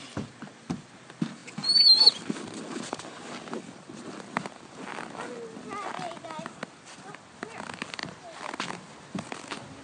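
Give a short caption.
A few short, high-pitched squeaks from six-week-old German shorthaired pointer puppies.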